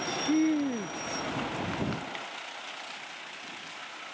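Heavy diesel dump truck driving away and turning, its engine rumble fading out about two seconds in, leaving a thinner traffic hiss. A short rising-then-falling tone about half a second in is the loudest moment.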